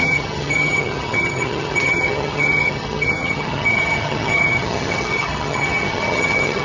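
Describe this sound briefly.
Concrete mixer truck backing up.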